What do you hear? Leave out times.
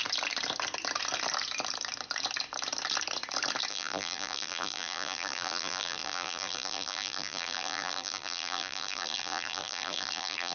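Tuna lumpia (egg rolls) deep-frying in hot vegetable oil: a steady sizzle full of tiny crackles.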